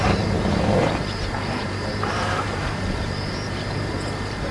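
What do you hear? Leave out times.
Steady high-pitched chorus of insects buzzing.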